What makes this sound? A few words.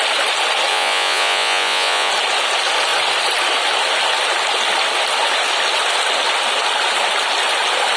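river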